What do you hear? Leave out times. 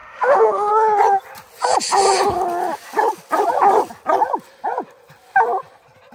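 Several hunting hounds baying treed at the foot of a tree, signalling that the bear is up the tree.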